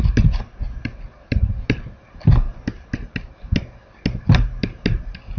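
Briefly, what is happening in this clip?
Stylus tapping and clicking on a tablet screen during handwriting.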